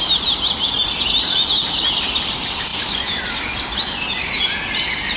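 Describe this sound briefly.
Small birds chirping and twittering continuously, several at once.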